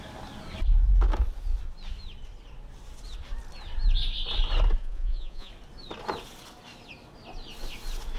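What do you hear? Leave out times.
Chickens clucking and calling, with wings flapping and scattered knocks.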